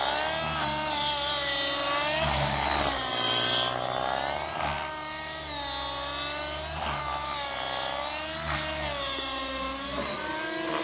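Miniature Aircraft Fury 55 RC helicopter's OS 50 glow engine with Hatori muffler running hard in aerobatic flight. Its pitch swoops down and back up again and again.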